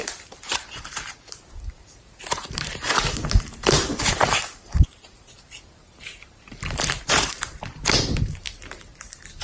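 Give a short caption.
Hands squeezing and stretching a large mass of glossy slime flecked with small foam beads.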